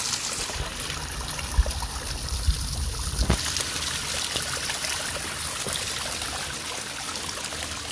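Small stream of snowmelt trickling and splashing steadily, with a few low bumps on the microphone about one to three seconds in. The sound cuts off abruptly shortly before the end.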